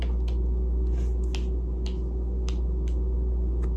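Light clicks and taps of long fingernails and tarot cards as the cards are handled and laid down on a cloth-covered table, about eight at uneven spacing, over a steady low hum.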